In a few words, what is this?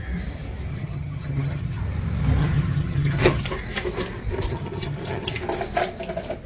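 water tap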